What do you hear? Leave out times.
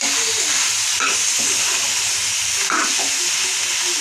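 Spine gourd pieces sizzling in a pan while a metal slotted spoon stirs roasted masala through them.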